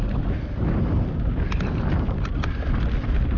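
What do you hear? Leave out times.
Wind buffeting the camera microphone over the rumble of mountain bike tyres on a loose gravel trail, with many sharp clicks and rattles from the bike jolting over rough ground.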